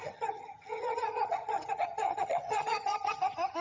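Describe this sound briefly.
Babies laughing in long strings of quick, high-pitched laughs.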